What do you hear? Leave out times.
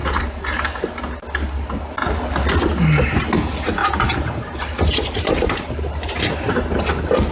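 Scattered clicks and knocks of a car's heater control unit and its wiring plugs being handled and worked loose from the dashboard, a handful of sharper knocks among lighter ticks.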